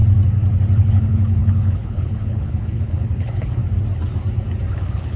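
An engine running steadily at idle, a low hum that drops in level about two seconds in and carries on more quietly.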